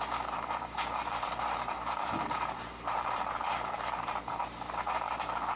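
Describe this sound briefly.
Super Typhoon Yutu's winds blowing in rising and falling gusts.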